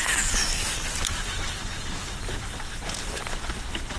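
Wind buffeting the microphone: a loud, low, fluctuating rumble, with one sharp click about a second in.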